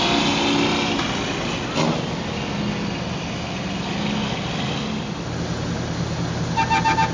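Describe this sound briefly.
Diesel semi-truck engines.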